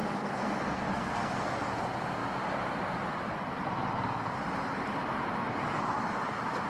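Steady road traffic noise, an even rush with no distinct passing vehicle or engine note.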